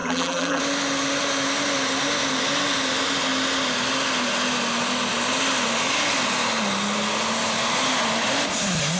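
Turbocharged diesel engine of a 10,000 lb Pro Stock pulling tractor running flat out under load while dragging the weight sled, with a steady high turbo whistle over the engine note. About a second before the end, the engine note dips and the whistle drops away.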